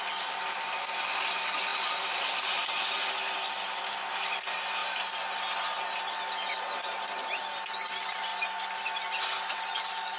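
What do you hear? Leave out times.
Oslo metro train running along the track: a steady mechanical hum with a few held tones, broken by a stream of sharp clicks and knocks from the wheels on the rails.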